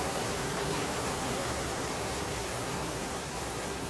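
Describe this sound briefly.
Water pouring over the stepped travertine cascades of Beaver Falls.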